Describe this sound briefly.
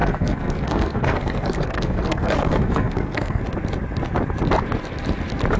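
Wind buffeting the microphone of a bike-mounted 360 action camera on a moving road bike, over a steady rumble of tyres on the road, with frequent small knocks and rattles.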